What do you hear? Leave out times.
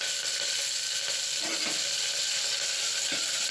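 Curry leaves and fennel seeds sizzling steadily in hot sesame oil in a pressure cooker, with a ladle stirring and scraping against the pot in short clicks.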